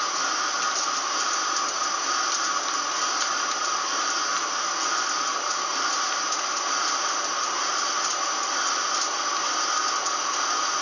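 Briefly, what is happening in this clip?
Microcut BNC-6500 flat-bed lathe turning a large metal cylinder: a steady, even machining noise with a high hiss and scattered faint ticks.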